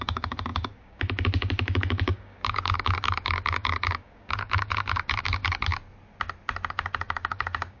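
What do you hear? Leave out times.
Typing on a CiY Tester 84 mechanical keyboard with lubed KTT Wine Red linear switches and XDA keycaps.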